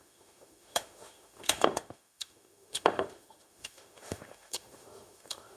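Close-miked eating by hand: chewing and lip smacks, with fingers mixing rice and curry on steel plates, heard as a string of sharp, irregular clicks and smacks.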